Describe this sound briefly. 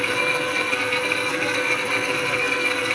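Metal lathe running steadily with a constant whine while a carbide tool on power feed turns down a hexagonal steel bar. The hex corners make it an interrupted cut.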